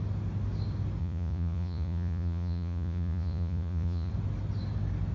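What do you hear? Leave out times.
Domestic cat panting from heat stress.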